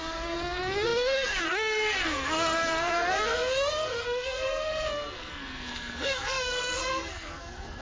Radio Controlled Racing Cars, Littlehampton, South Australia - Radio Controlled Racing Cars
Recorded Saturday 4 Apr 2009 at 13:50
Radio Controlled Racing Car Club in Littlehampton.